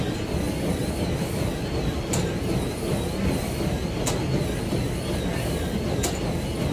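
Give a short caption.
Smith machine bar sliding up and down its guide rails through a set of heavy bench-press reps.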